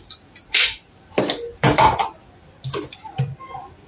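A few short, sharp knocks and clatters of kitchen utensils being handled at a sink, the loudest about a second in.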